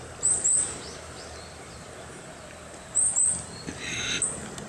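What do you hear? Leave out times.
A small bird calling.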